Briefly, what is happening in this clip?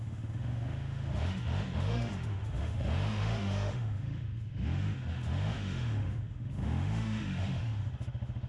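Yamaha Raptor 700 ATV's single-cylinder four-stroke engine revving up and down repeatedly while being ridden.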